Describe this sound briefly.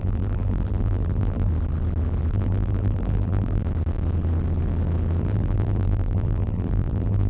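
Chrysler Conquest TSi's turbocharged 2.6-litre four-cylinder running at a steady cruise. It makes a loud, even low drone, mixed with road noise, heard from inside the cabin.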